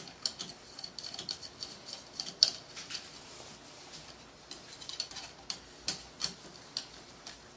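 Scattered light metallic clicks and ticks, irregular and without a steady rhythm, as a small machine screw is started by hand and a hex key is fitted into its head.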